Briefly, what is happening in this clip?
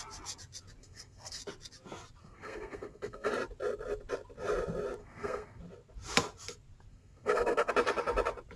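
Colouring pencil scratching on paper in a run of irregular back-and-forth strokes as an area is shaded in dark green.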